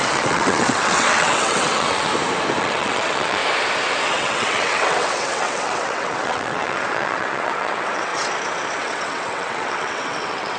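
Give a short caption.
Electric train running through the station.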